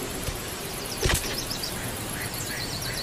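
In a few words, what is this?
seed pod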